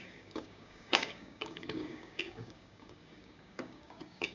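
Plastic Lego pieces clicking as Ninjago minifigures are handled and fitted onto spinner bases: about eight scattered, irregular clicks, the loudest right at the start and about a second in.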